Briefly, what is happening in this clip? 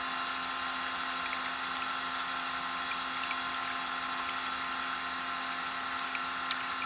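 A small electric motor running steadily at one constant pitch, with an even hum and faint scattered clicks.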